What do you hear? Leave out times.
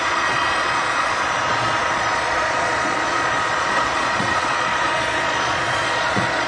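Electric heat gun running steadily, blowing hot air onto a flattened PVC pipe rib to soften it for bending into the hull.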